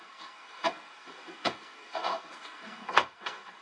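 A few sharp plastic clicks and knocks as hands handle and fit the terminal cover on a solar charge controller's housing, with a brief rub in the middle.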